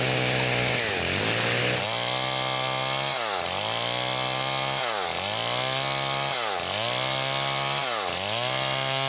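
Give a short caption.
Stihl MS 381 two-stroke chainsaw ripping lengthwise along a squared log.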